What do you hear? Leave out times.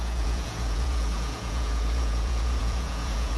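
Engines running steadily, in joined clips: first the newly fitted motor of a water pump running and spraying water.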